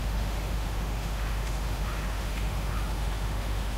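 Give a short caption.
A small stream running: a steady, faint watery rush with small gurgles scattered through it.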